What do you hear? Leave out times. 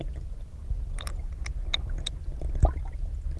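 Muffled underwater rumble of river current.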